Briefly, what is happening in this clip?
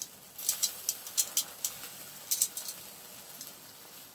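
Sharp, light clicks of metal tongs, knife and fork against a plate as a grilled sausage is lifted onto it and cut open.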